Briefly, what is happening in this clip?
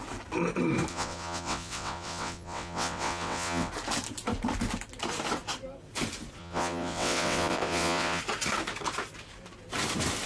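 Hobby box of 2022 Panini Certified football cards being opened by hand: cardboard and pack wrappers tearing and crinkling in short, irregular bursts, with cards shuffling.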